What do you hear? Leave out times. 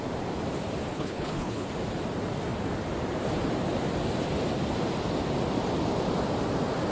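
Ocean surf washing on a shore.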